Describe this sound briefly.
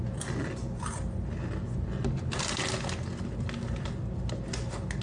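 Crunchy Cheetos Xtra Flamin' Hot being bitten and chewed close to the microphone.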